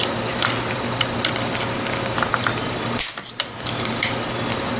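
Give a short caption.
Small plastic clicks as a nylon zip tie is worked tight around a 9-volt battery.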